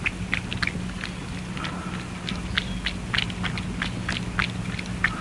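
Two cats eating wet cat food in gravy from bowls: quick, irregular wet chewing and lapping clicks, about four a second, over a faint steady low hum.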